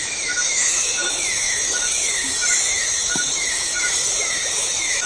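Night-time insect chorus: a steady high-pitched buzz, with a short falling chirp repeating about twice a second.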